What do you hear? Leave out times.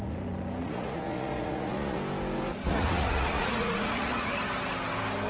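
Two cars, a Toyota Supra and a Dodge Charger, racing flat out from a standing start, their engines climbing in pitch and dropping back at each upshift several times through the gears, ending with one long, slowly rising note.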